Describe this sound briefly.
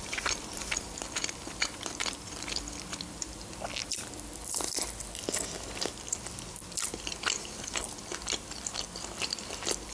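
Eating a glazed chicken wing: biting into it and chewing, with irregular sharp clicks and crunches.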